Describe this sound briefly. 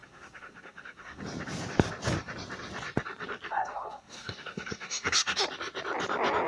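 Alaskan Malamute panting close to the microphone, with a scattering of sharp knocks and scuffs from the phone being handled against the dogs.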